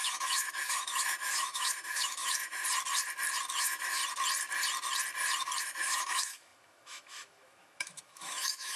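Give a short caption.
Stainless kitchen knife blade being stroked rapidly back and forth across a coarse whetstone, making a gritty scraping rasp.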